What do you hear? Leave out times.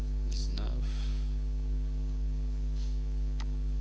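Steady electrical mains hum, a low buzz with a ladder of overtones.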